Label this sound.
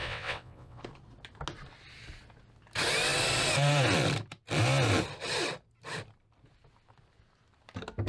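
cordless drill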